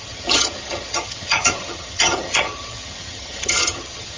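Ratchet wrench clicking in short, irregular strokes as it turns the forcing screw of a gear puller, drawing a stuck bearing race slowly off a trailer axle.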